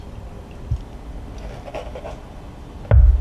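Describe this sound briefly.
Teaware and small objects being handled on a wooden board.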